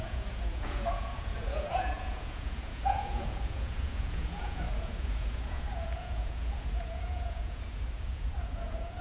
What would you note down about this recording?
Berlin, Bürknerstr., Hinterhof, narrow yard with two high trees, fresh wind and domestic sounds from open windows. (SD702, DPA4060)